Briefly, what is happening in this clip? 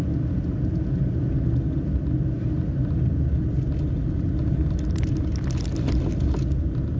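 A vehicle travelling along the highway: a steady, loud low rumble of engine and road noise.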